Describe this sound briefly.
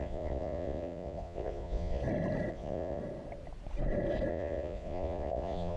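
Underwater sound picked up by a GoPro Hero camera in its waterproof housing as it moves through river weeds: muffled water noise with irregular knocks and swells.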